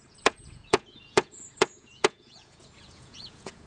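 Large hammer striking a wooden block set on top of a pallet-wood border board, driving the board down into the soil: six hard knocks a little under half a second apart, then they stop.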